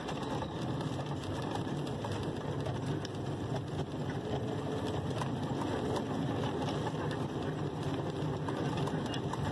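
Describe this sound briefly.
Truck engine running at low speed, heard from inside the cab, with clatters and knocks from the cab and load jolting over a rough dirt road.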